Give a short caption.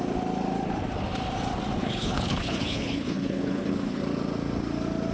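Go-kart engine running under load, heard from the driver's seat.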